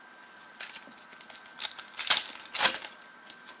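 Trading cards and a foil card-pack wrapper being handled: a run of crinkles and clicks that starts about a second in and is loudest between two and three seconds in.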